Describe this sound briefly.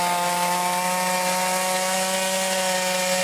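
Small two-stroke engine of a walk-behind power snow sweeper running at high speed, driving the rotating brush through snow.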